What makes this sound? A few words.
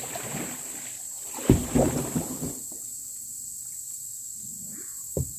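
rain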